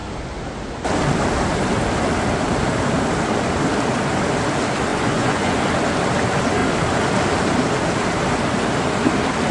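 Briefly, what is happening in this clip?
Shallow mountain stream rushing steadily over rocks and a low weir.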